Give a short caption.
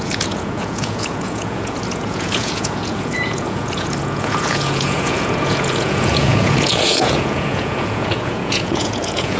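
A person eating panta bhat (water-soaked rice) with fried potato, fried pointed gourd and fried fish.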